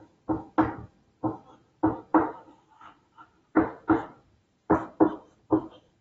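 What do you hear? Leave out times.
Chalk writing on a chalkboard.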